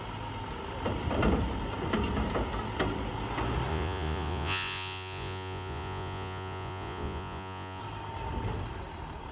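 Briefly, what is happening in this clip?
Front-loading garbage truck at work on a Mack LEU chassis with a Heil Half/Pack body.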